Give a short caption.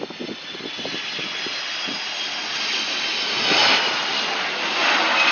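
Jet engines of a Boeing 767-300ER landing.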